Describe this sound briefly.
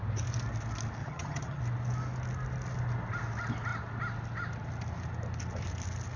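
A dog rolling and wriggling on its back on pebbly gravel, the stones crunching and clicking irregularly under him.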